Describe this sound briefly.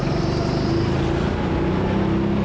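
A go-kart engine running at lapping speed, heard from on board the kart. Its pitch wavers a little up and down.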